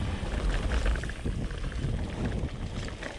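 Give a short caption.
Riding noise on a trail: wind buffeting the microphone over 29x3 tyres rolling on dirt as the Priority 600X mountain bike moves along.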